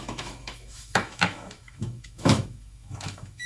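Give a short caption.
Handling noise on a workbench: a power cord and meter test leads moved about and a clamp multimeter set down on the sheet-metal case of a rack-mount power supply, giving several knocks and clatters.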